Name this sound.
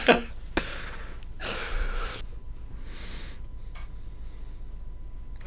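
laughter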